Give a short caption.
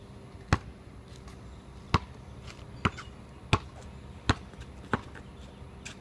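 Basketball being dribbled on a concrete court.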